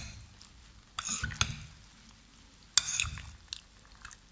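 Wet squelching of thick gram-flour and rice-flour batter being mixed through marinated rohu fish pieces in a bowl, in three short spells with pauses between.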